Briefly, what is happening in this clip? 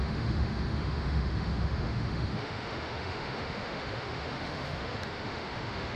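Steady rush of flowing, falling water. Its tone changes abruptly a few times.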